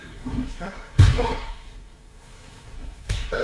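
A loud single thump on a wrestling mat about a second in, with a smaller thump near the end.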